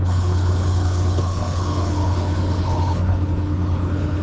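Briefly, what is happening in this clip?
Fishing boat machinery running with a steady, loud, low drone.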